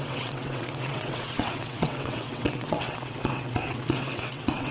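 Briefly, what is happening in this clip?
Chicken pochero, a tomato-sauce stew, simmering in a metal pan with a low bubbling sizzle while a wooden spatula stirs it, knocking against the pan now and then, with a steady low hum underneath.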